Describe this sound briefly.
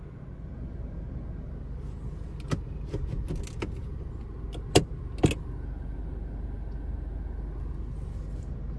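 Suzuki Jimny JB74's 1.5-litre four-cylinder engine running, a steady low rumble heard inside the cabin.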